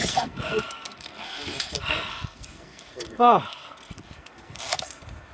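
Scattered people's voices, with one loud call that rises and falls a little past halfway. Short rushes of hiss come through between them.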